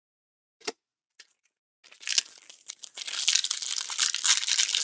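Clear plastic wrapper on a pack of trading cards crinkling and tearing as it is pulled open by hand, starting about two seconds in after two faint clicks.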